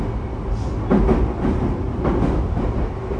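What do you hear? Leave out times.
Cabin running noise of a Sotetsu 12000-series electric train: a steady rumble of wheels on rail with scattered clicks over the rail joints.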